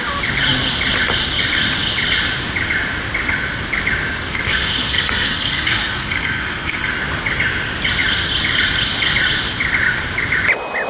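Tropical forest ambience of calling insects: a short chirp repeated about three times a second, over a higher buzzing that comes and goes. Near the end it switches to a steadier, higher insect hiss.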